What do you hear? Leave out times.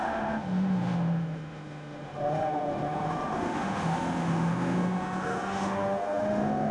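Rally car engines at full throttle.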